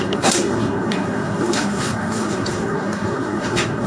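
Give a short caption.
Boning knife cutting a deer's backstrap away from the carcass on a butchering table: a handful of short sharp clicks and knocks, scattered irregularly, over a steady low hum.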